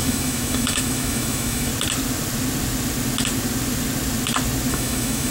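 Computer mouse button clicked four times, about a second apart, each click placing a manual tracker point that steps the footage forward a frame. Under it, a faint steady hum.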